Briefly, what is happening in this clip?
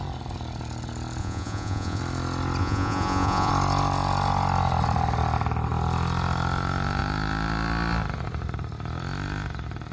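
Small children's motocross bike engine, ridden slowly in figure-eights, its pitch rising and falling with the throttle.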